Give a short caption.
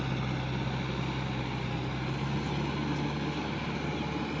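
Kubota M6040SU tractor's diesel engine running steadily under load as it pulls a rotary tiller through flooded paddy mud. It fades slowly as the tractor moves away.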